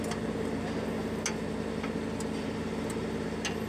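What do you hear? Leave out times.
An engine runs steadily at idle throughout.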